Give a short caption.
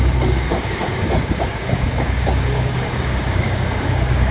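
First Great Western InterCity 125 High Speed Train passing, with the Class 43 power cars' diesel engines running and steady wheel-on-rail noise.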